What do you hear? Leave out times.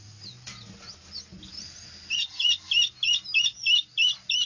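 Baby ring-necked pheasant chicks peeping.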